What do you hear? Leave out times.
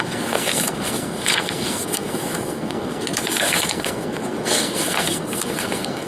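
Paper pages of a handmade junk journal being turned by hand, one after another: short rustles and crisp crackles of paper at irregular moments.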